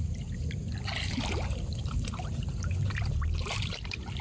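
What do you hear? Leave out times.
Water sloshing and trickling in a plastic tub as a raw whole chicken is handled and cut in it, with three short splashy bursts. A steady low rumble runs underneath.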